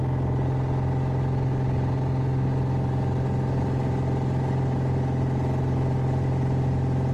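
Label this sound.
airplane engine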